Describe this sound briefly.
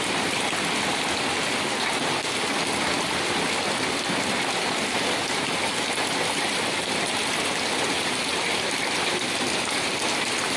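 Heavy rain falling steadily onto floodwater, the drops hitting the water surface in a dense, even patter.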